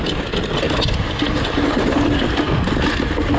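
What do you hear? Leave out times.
Mountain bike descending a dirt trail, recorded on the ride: steady wind rush over the microphone and tyres rolling on dirt, with frequent small clicks and rattles from the bike.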